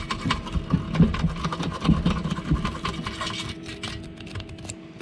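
Rapid, irregular scraping and clicking of a wire-reinforced plastic hose rubbed back and forth inside the bore of a scooter carburetor, scouring out dirt. The strokes thin out after about three and a half seconds.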